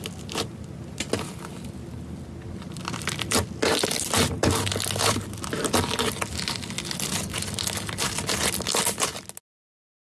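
Thick yellow slime with red bits mixed in, pressed and pulled apart by hand: sticky crackling and tearing. It is faint at first and becomes loud and dense from about three and a half seconds in, then stops abruptly near the end.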